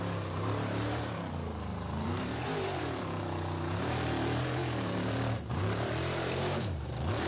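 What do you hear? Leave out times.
Lifted mud-bog trucks' engines revving hard as they plough through a mud pit, the pitch surging up and down with several brief breaks.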